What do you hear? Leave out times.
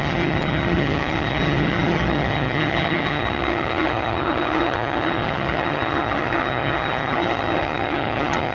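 A McDonnell Douglas MD-11 freighter's three jet engines running at taxi power.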